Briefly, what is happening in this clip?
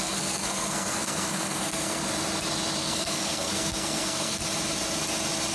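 Steady rush of air with a machine hum underneath, from a cold-air skin chiller blowing through its hose nozzle and the tattoo-removal laser unit running. A few isolated sharp clicks.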